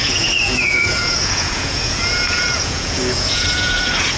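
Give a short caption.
Steady high-pitched insect chirring, with repeated high chirping calls over it.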